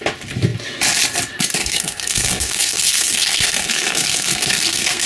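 Foil trading-card booster pack crinkling as it is torn open in the hands: a dense crackling rustle that starts about a second in and lasts about four seconds.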